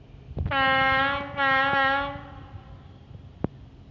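Horn of the approaching train's lead locomotive, a class 751 diesel, sounded in two blasts of under a second each with a brief gap between them, one steady tone. A sharp click follows near the end.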